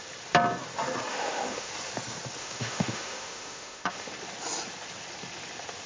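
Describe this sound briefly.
Quails deep-frying in hot oil in a large metal pan, a steady sizzle.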